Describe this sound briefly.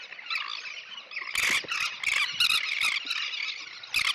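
Dense colony of elegant terns calling, many birds at once in a continuous overlapping chorus of high squealing calls. Occasional sharp clicks sound through it.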